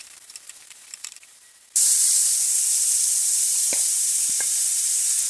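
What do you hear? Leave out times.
Sliced onions and thin beef sizzling in a hot cast-iron skillet as they are stirred with a wooden spatula.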